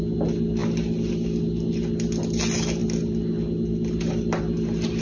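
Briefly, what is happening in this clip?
Velcro plant ties being pulled off a coir moss pole: faint short rips and rustles of leaves and stems, scattered irregularly, over a steady low hum.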